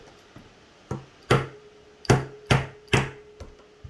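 About six sharp knocks, closer together in the second half, as smooth metal rods are tapped and forced into a 3D-printed plastic part. A faint ringing tone carries on between the later knocks.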